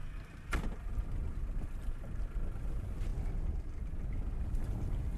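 30 hp outboard motor running on a small open boat, with a sharp click about three-quarters of a second in.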